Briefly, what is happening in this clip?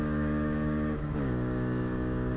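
A 2022 Honda Grom's single-cylinder engine, fitted with an aftermarket cam, intake and ECU flash, pulling hard at highway speed in fourth gear, its pitch slowly climbing.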